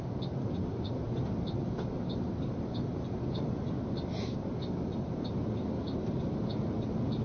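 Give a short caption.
Cabin noise of a Gunung Harta tri-axle (tronton) coach under way.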